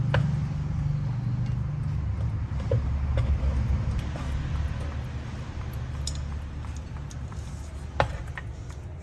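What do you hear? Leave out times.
Kitchen handling sounds.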